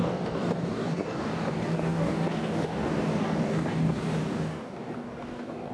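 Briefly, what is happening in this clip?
Outboard motors of center-console boats running at speed past the shore, one boat after another: a steady engine drone over hull spray and wind on the microphone. The engine note jumps to a new pitch a few times as a different boat takes over, from a single Mercury 115 outboard to twin Yamaha 350s.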